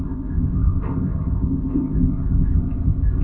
Raudoniškis, Lithuania, leaking watertower stairs
LOM geophone on an element of stairs of leaking watertower
Utenos rajono savivaldybė, Utenos apskritis, Lietuva